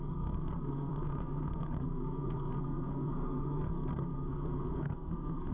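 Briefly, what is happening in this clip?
Harley-Davidson V-twin motorcycle engine running steadily at low town speed, heard from the rider's seat with road and wind noise.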